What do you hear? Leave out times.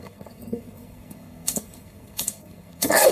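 Small glass jar and its metal lid being handled and set down on a concrete floor: a series of knocks and glassy clinks, a few with a brief ring.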